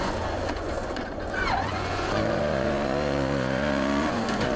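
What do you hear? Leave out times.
Moto Guzzi V85 TT's 853 cc air-cooled transverse V-twin running under way, heard from the rider's seat.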